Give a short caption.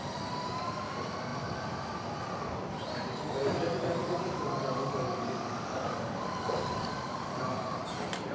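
Several electric RC cars racing, their motors and gears giving a steady whine whose pitch slowly rises and falls with the throttle.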